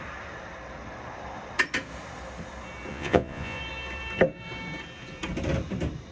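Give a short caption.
Toyohashi Railway Azumada Line tram heard from on board.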